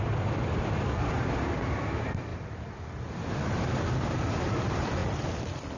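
Water rushing down a plastic water-slide flume as a rider slides through it, a steady rushing hiss that swells twice, with splashing and air noise on the handheld phone's microphone.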